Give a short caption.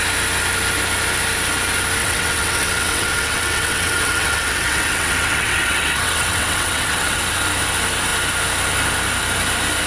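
Large vertical band saw mill running steadily without a log in the cut: an even machine hum with a steady high whine.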